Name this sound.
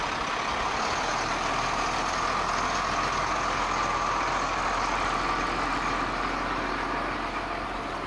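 truck engine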